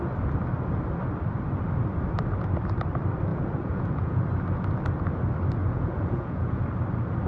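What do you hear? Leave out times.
Typhoon wind blowing hard, a dense low rush buffeting the microphone without a break.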